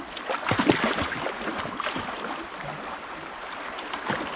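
A dog splashing as it wades into a fast-flowing, shallow river, over the steady rush of the water. The splashing is heaviest about a second in, then thins to a few scattered splashes.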